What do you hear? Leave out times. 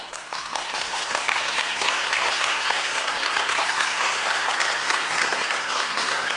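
Audience applauding.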